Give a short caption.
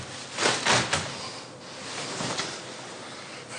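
Sharp hits.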